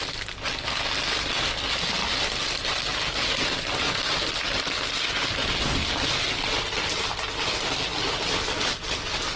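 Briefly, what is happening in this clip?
Parcel packaging being unwrapped by hand: continuous crinkling and rustling with small tearing sounds.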